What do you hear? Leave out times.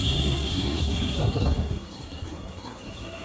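Road traffic heard from a moving vehicle in city traffic: engine and tyre rumble with wind buffeting the microphone.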